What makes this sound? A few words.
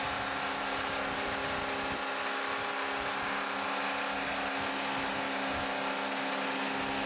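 car engine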